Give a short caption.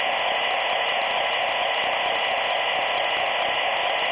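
Steady static-like hiss throughout.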